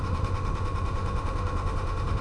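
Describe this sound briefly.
A sailboat's inboard engine running steadily, with an even mechanical pulse and a steady whine. Gusting wind rumbles on the microphone underneath.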